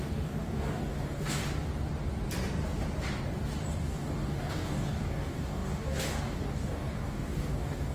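Steady low mechanical rumble, with a few sharp clicks or clatters over it.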